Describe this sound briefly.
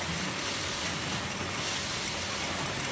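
Steady, loud hissing noise of production-line machinery running on a factory floor, with no distinct knocks or tones.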